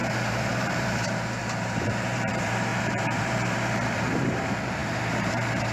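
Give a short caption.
Massey Ferguson 385 tractor's diesel engine running steadily under load, driving a tractor-drawn wheat-straw machine that chops the stubble into bhusa and blows it into the trailing trolley. The sound is a steady machine drone with a constant low hum.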